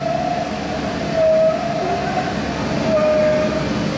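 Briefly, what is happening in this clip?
CNC router milling a styrofoam block.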